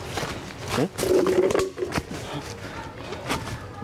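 A voice crying out, held for about half a second, over rustling and crackling of leaves and brush underfoot.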